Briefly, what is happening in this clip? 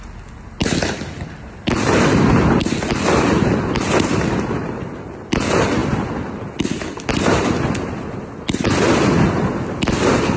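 A 160-shot compound firework cake firing a continuous barrage.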